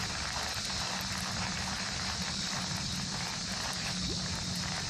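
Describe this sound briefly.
Fishing reel being cranked, a run of faint quick ticks as a topwater lure is retrieved, over a steady outdoor hiss and low rumble.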